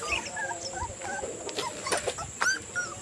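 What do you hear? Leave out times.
Newborn puppies whimpering and squeaking in many short, high-pitched cries while nursing, with a few sharp knocks.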